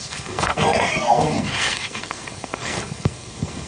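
Paper pages of a book rustling as they are leafed through, with a brief squeaky sound that falls in pitch about a second in, then a few soft taps.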